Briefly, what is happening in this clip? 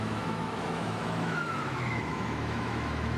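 ET122 diesel railcar pulling away under power: a steady engine drone whose pitch shifts in steps, echoing in the rail tunnel.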